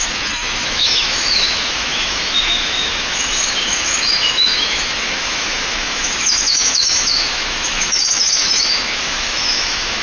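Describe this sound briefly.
A chorus of small birds chirping and trilling, many short high calls overlapping throughout, over a faint steady hiss.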